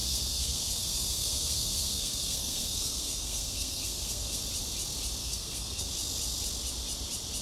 Dayuan Dist., Taoyuan City - Next to the MRT
Near the airport, traffic sound, Cicada cry, MRT train passes, The plane took off
Zoom H2n MS+XY
Taoyuan City, Taiwan, 26 July 2017